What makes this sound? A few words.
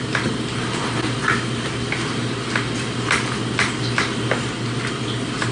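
brake bleeding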